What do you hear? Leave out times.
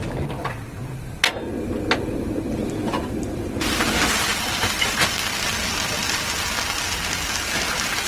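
Sandwich and sliced meat sizzling on a hot griddle pan over a portable gas stove.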